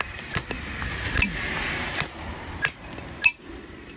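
About six sharp metal knocks, spaced roughly half a second to a second apart, the last with a short ring. This is a farrier's hammer tapping nails and a horseshoe on a donkey's hoof during shoeing.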